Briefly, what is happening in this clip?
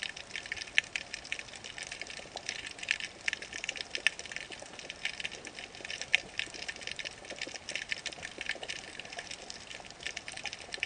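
Underwater ambience picked up by a GoPro sealed in its waterproof housing and hanging in the water on a fishing leader: a steady, dense crackle of small irregular clicks over a faint hiss.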